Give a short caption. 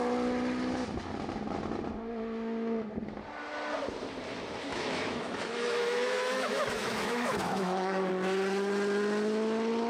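Mitsubishi Lancer Evo IX race car's turbocharged four-cylinder engine accelerating hard. Its pitch climbs through each gear and drops sharply at each upshift, several times over.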